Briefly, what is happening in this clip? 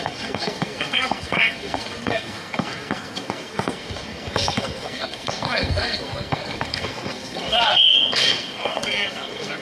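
Basketball bouncing on a hard court in irregular thuds during play.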